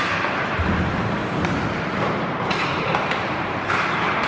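Ice hockey play on the rink: skates scraping the ice in hissing bursts, three of them, with a few sharp clicks and knocks of sticks and puck in between.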